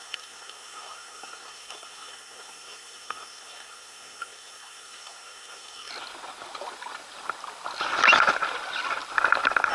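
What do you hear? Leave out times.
Water splashing and sloshing around a pontoon float tube as a hooked catfish is fought on a spinning rod.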